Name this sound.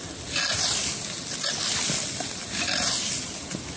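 raking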